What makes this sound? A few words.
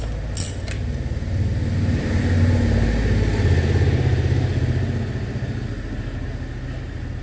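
ratchet wrench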